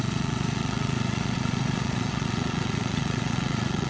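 Small garden tractor's engine running steadily with a fast, even throb as it pulls a weight-transfer sled in a tractor pull, working under the sled's load.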